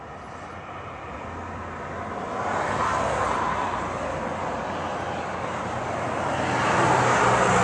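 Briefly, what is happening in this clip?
Road traffic.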